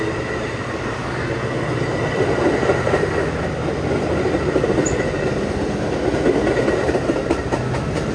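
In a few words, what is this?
passenger train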